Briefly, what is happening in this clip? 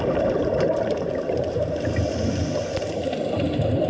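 Muffled underwater noise picked up by a camera in a waterproof housing.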